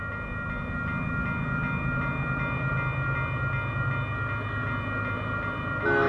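Railway grade-crossing bell ringing in rapid, even strokes over the low rumble of an approaching diesel freight train. About five and a half seconds in, the lead locomotive, a CP ES44AC, sounds its horn in a long chord that is the loudest thing heard.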